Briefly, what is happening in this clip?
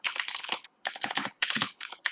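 Typing on a computer keyboard: quick runs of keystrokes.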